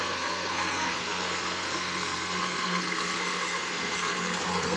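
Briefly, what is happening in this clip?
Electric jigsaw running at full speed and cutting through plywood.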